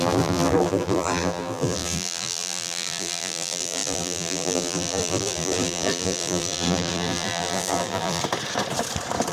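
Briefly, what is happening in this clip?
Sliding along an icy road surface close to the microphone.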